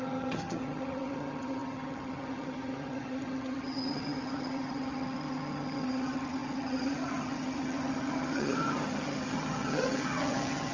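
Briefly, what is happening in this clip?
Mori Seiki SL-35 CNC lathe running under power, with a steady hum and scattered clicks, clunks and a couple of short hisses from the moving turret and tailstock.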